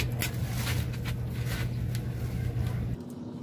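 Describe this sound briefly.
Hand pruning shears snipping through the branches of a bonsai tree: several sharp cuts.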